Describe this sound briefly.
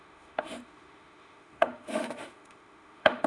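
Knife slicing through a grilled steak on a wooden cutting board.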